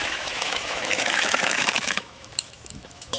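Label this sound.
pouring liquid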